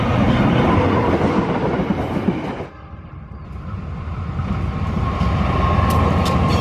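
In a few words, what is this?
train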